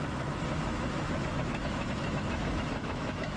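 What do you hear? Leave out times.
Case military crawler bulldozer's diesel engine running steadily under load, with its steel tracks clattering as the dozer drives over gravel.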